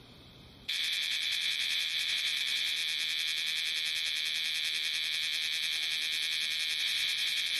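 Kumazemi (bear cicada) singing: a loud, steady, rapidly pulsing buzz that cuts in abruptly about a second in.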